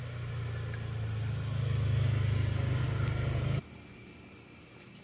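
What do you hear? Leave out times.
A motor vehicle's engine hums, growing steadily louder as it approaches.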